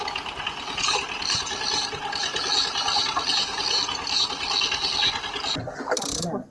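Conventional fishing reel ratcheting with a steady run of fast clicks while a freshly hooked fish is played on the rod. The clicking stops about five and a half seconds in, and a short hiss and a sharp knock follow near the end.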